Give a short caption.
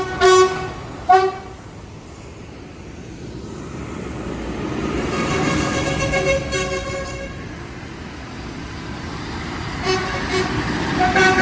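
A convoy of tractors driving past one after another, the engine rumble swelling and fading as each goes by. Horns toot over it in short bursts several times.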